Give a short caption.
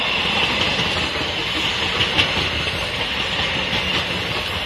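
Locomotive horn sounded in one long blast.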